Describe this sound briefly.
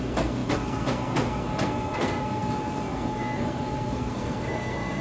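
Experimental sound-design soundscape: a steady noisy rumble over a low hum, with scattered clicks and knocks and broken high beeps of uneven length.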